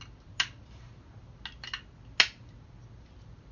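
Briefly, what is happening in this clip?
Small, sharp plastic clicks and taps from handling a toy's battery cover and battery holder with a small screwdriver, about six in all.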